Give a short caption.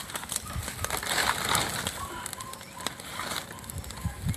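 A small fire of dry palm fronds crackling with frequent irregular snaps, as plucked chickens are singed over the flames.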